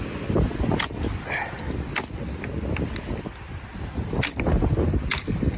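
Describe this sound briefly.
Dry dead branches snapping by hand: about eight sharp cracks at irregular intervals, with twigs rustling between them.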